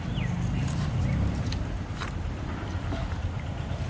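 Steady low outdoor rumble, with a few short bird chirps and a couple of light clicks.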